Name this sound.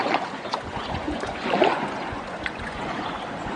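sea waves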